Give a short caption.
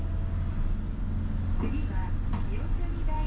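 Interior of a Hino Poncho small bus on the move: its diesel engine and the road give a steady low drone.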